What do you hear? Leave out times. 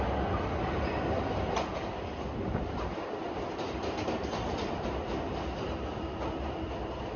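R160 subway train running through the station.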